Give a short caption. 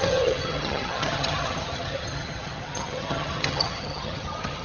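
Several basketballs bouncing irregularly on a wooden court, with a steady hubbub of many voices echoing in a large gymnasium.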